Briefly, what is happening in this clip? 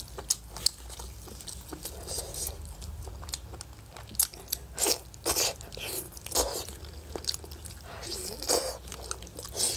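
Close-miked eating of pork knuckle: irregular wet bites, smacks and chewing of the skin and meat. A steady low hum sits underneath.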